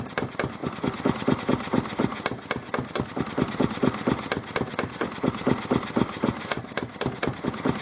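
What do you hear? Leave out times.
Yanmar NK2 single-cylinder stationary diesel engine being started: a few clicks as it is turned over by hand.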